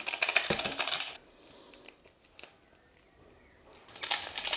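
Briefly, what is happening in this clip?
Plastic instant-noodle seasoning sachets crinkling and tearing in two spells of loud crackly rustling, with softer rustles and small clicks between them as the contents are squeezed into the cups.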